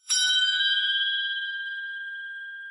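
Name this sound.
bell chime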